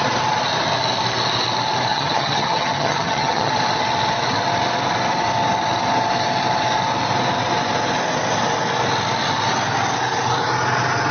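Tractor engine running steadily at close range, with a constant whine over the engine noise, as the tractor works in deep snow.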